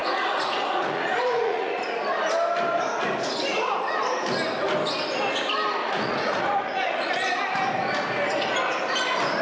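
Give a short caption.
Indoor basketball game sound in a large gym: a basketball bouncing on the hardwood court amid the steady chatter and calls of many spectators and players, echoing in the hall.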